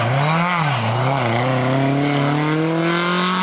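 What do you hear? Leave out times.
Historic rally cars, a Ford Escort among them, driven hard past one after another. The engines rev high, their pitch climbing and dropping with each gear change and each lift for the bends.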